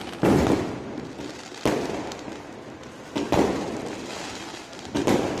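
Multi-shot aerial firework cake firing shells that burst overhead: four sharp bangs about a second and a half apart, each trailing off in an echoing rumble.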